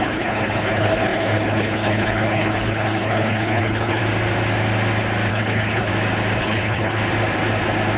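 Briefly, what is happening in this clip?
Goggomobil's two-cylinder two-stroke engine droning steadily at cruising speed, with tyre and wind noise, heard from inside the small car's cabin.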